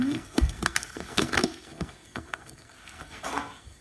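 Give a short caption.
Scattered clicks and knocks of live lobsters' shells and legs scrabbling against a plastic tub.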